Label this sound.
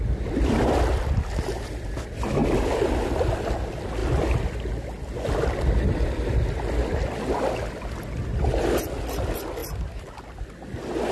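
waves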